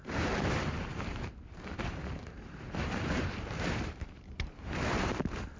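Wind buffeting the microphone in gusts, swelling and fading several times, with one sharp click about four and a half seconds in.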